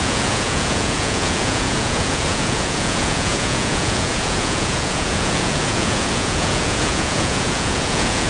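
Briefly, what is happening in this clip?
Shrimp sizzling in a frying pan: a steady, even hiss that does not let up.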